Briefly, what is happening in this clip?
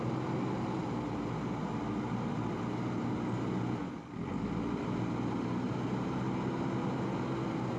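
JCB 3DX backhoe loader's diesel engine running hard as the front bucket pushes and levels soil, its pitch rising and falling with the load. It is broken by a few short dips in loudness.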